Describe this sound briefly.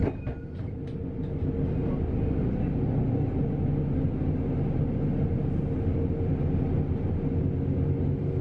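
Mercedes-Benz Citaro G articulated CNG bus heard from inside while under way: its gas engine drones steadily, with a faint whine from the ZF six-speed automatic gearbox that slowly rises in pitch and levels off.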